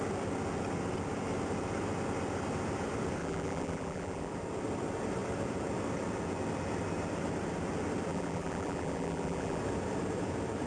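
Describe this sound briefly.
Tractor-trailer driving at a steady speed: a continuous drone of the diesel engine mixed with road and tyre noise, with no change in pitch or level.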